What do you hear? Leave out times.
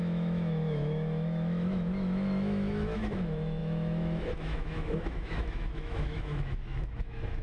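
Car engine heard from inside the cabin, revving hard and dropping back again and again as the car is driven hard through a course, with the engine note sweeping up and down throughout.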